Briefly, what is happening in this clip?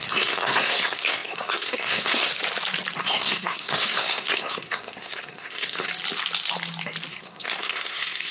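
Close-miked eating of jajangmyeon, black bean sauce noodles: wet noodle slurping and chewing. There is a long stretch of continuous slurping first.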